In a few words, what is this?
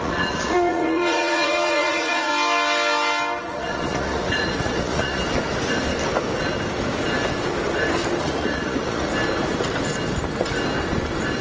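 train horn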